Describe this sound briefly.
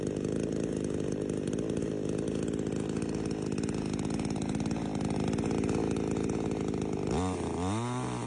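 Off-brand Chinese two-stroke chainsaw running, with no cut being made. For most of the time it runs rough and low.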